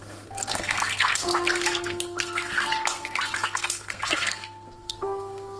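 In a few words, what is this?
water splashing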